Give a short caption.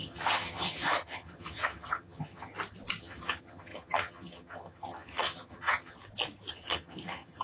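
Close-miked chewing and biting of a meal of pork curry, green eggplant and rice: a steady, irregular run of wet mouth clicks and crunches.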